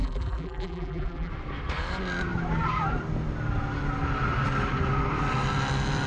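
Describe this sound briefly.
Spec Miata race car's four-cylinder engine running hard at high revs.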